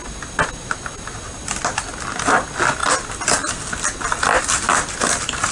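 Cardboard packaging being handled and torn open: a scatter of short crackles, taps and tearing snaps as perforated cardboard compartment doors on a toy playset are pulled open. The loudest snap comes a little past two and a half seconds in, and two more sharp ones come close together around four and a half seconds in.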